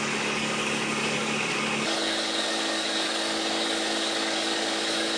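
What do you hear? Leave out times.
Gravity-feed air spray gun hissing steadily as it sprays white paint onto a car body panel, with a steady machine hum beneath. The sound changes abruptly a few times.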